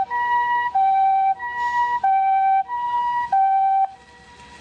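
Japanese ambulance's two-tone siren, alternating between a lower and a higher note about every two-thirds of a second, loud, cutting off about four seconds in.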